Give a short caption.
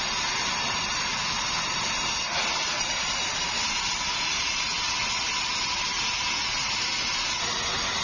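Sawmill band saw running steadily as it cuts lengthwise through a squared meranti timber fed along a roller table: a continuous hiss of blade in wood over the machine's hum.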